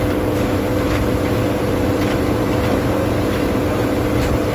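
Steady mechanical hum with hiss, with a few faint light clicks.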